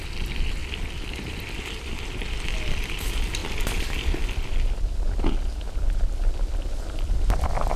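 Wind rumbling on the microphone over a crackling wood fire. About two thirds of the way through, water bubbling at a rolling boil in a pot joins in.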